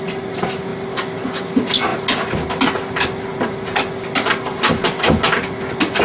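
A Bouvier des Flandres service dog opening a door on command: a run of irregular clicks and knocks, several a second.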